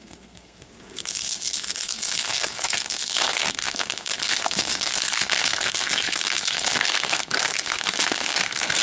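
Foil wrapper of a 1991 Topps Stadium Club baseball card pack being torn open and crinkled by hand. The crackling starts about a second in and goes on until near the end.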